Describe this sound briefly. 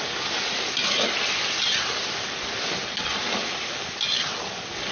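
Metal spatula scraping and clinking against a wide metal pan as chopped ridge gourd is stir-fried.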